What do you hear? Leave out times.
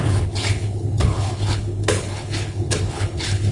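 Chunks of watermelon dropped one by one into a glass blender jar, making a handful of knocks and clunks against the glass.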